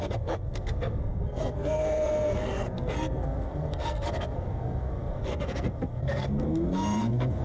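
Cordless drill running in short bursts as it drills holes through a plastic fuel filler neck cover: a steady whine about one and a half seconds in and again near the end, with the pitch rising as the drill speeds up at the end. Short clicks and knocks of handling come in between, over a low background rumble.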